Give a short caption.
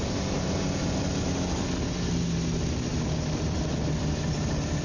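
Motorcycle engine running under way, most likely a Yamaha XT1200Z Super Ténéré's parallel-twin.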